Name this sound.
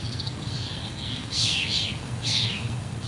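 bird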